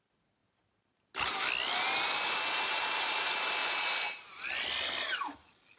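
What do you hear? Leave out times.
Electric drill driving screws into wood.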